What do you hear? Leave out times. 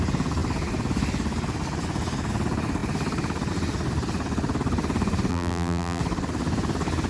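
Sikorsky UH-60 Black Hawk helicopter running on the ground, its twin turboshaft engines and turning rotors making a loud, steady noise before takeoff.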